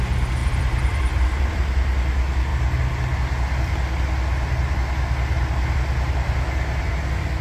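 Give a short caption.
Steady low rumble of street traffic and engines, with a fainter hiss above it, continuous and without distinct passes.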